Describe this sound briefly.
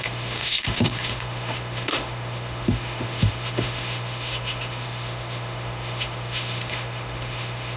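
Scattered light plastic clicks and a brief rustle as a white USB charging cable and the plastic body of a bendable neckband fan are handled.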